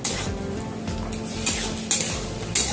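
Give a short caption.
Long metal spatula stirring a thick sauce with onions, capsicum and chicken pieces in a metal wok, the cornflour slurry just added. Repeated sharp clinks sound as the spatula strikes and scrapes the pan, over the sizzle of the hot wok.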